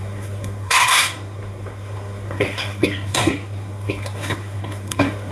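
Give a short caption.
Metal utensils clinking and scraping against a glass mixing bowl.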